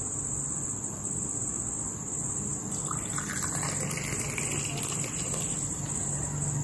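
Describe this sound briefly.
Hot chai poured from a china jug into small glasses.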